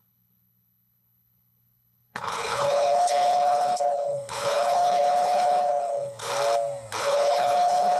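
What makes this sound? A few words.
toy train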